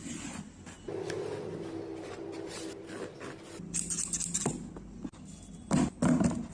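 Scissors cutting corrugated cardboard: faint handling and scratching at first, then a series of sharp snips and crunches in the second half.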